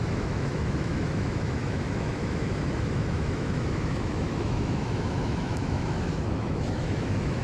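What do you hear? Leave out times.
Steady rush of fast-moving river water pouring over a concrete ledge and rocks.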